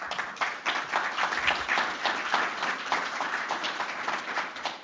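An audience of a few dozen people applauding, many hands clapping at once, starting right away and dying off near the end.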